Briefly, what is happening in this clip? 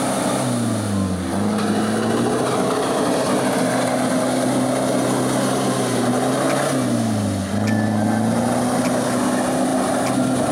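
Nissan Terrano I's 2.7 four-cylinder turbodiesel engine working hard as the SUV churns through deep mud, over the splash and slop of spinning tyres.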